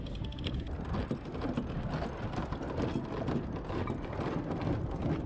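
Wind and sea noise rushing over the deck of a sailing catamaran, with many sharp clicks from the deck winches as lines are cranked and hauled in.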